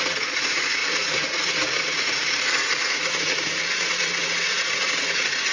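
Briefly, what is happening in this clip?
Hinari Genie bullet blender running steadily, blending ice and fruit smoothie in its jug.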